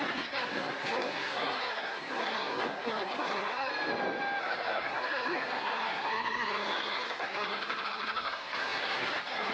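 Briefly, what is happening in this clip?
Rally car engine at high revs heard from inside the cabin.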